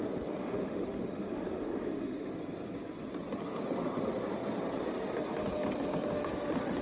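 Ride-on miniature railway train rolling on its steel track, a steady rumble with scattered clicks of wheels over rail joints. From about five seconds in, a thin wheel squeal rises slowly in pitch as the train takes a curve.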